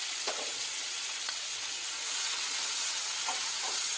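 Chopped tomatoes, onion and green chillies sizzling in hot oil in a pan while being stirred with a wooden spatula, sautéing until soft. A steady hiss, with a couple of light clicks about half a second and one and a half seconds in.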